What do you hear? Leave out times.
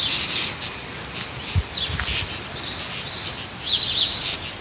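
Small birds chirping on and off throughout: many short, high calls over a faint outdoor hiss.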